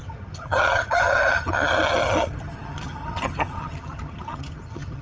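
Seven-month-old Plymouth Rock rooster crowing once, a short crow of under two seconds in about three parts starting about a second in, followed by softer clucking calls.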